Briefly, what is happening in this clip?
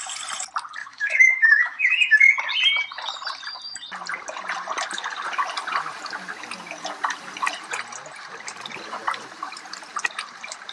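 Small water trickling and lapping over shallow stones, a steady hiss full of tiny splashes.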